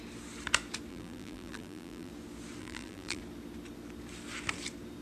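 Pokémon trading cards being flipped through by hand: a handful of faint, short clicks and ticks as cards slide over one another, over a low steady hum.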